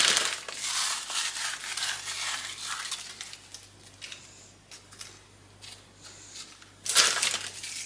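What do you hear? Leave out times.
Oreo cookies crushed and crumbled by hand with small crackling crunches, and the plastic Oreo packet crinkling in a few louder rustling bursts.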